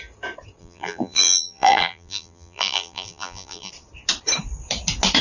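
Spanner clinking against a stainless-steel downpipe and its O2 sensors as the sensors are nipped tight: scattered metallic clinks, the loudest one and a half, about one and a half seconds in, briefly ringing.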